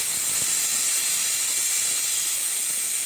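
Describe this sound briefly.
Steady hiss of compressed air driving the cleaning liquid out of a pressurised engine-flush canister.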